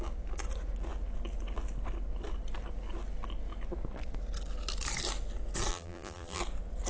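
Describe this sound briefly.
Close-miked crunching and chewing of a crisp hard-shell taco.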